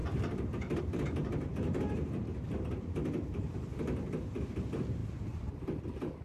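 Vehicle cabin on a rough dirt track: a steady low engine and road rumble with frequent knocks and rattles as the body jolts over ruts.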